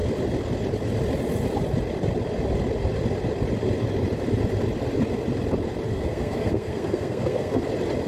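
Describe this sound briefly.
Long freight train of covered BCN wagons running past on the adjacent track at close range: a steady rumble of steel wheels on the rails, with a few sharp clanks from wheels crossing rail joints.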